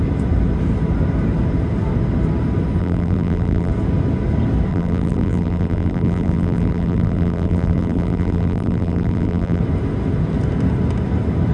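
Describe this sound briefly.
Jet airliner cabin noise heard from a passenger seat: the steady, even drone of the engines and the airflow, deepest in the low range, with faint steady tones above it.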